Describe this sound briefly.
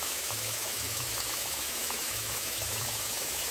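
Water of a small stream spilling over a low stepped concrete weir and flowing, a steady wash of falling water.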